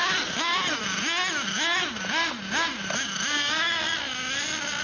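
Small nitro engine of an RC monster truck revving up and down in quick repeated bursts, about two a second, then settling to a steadier, slightly wavering note near the end.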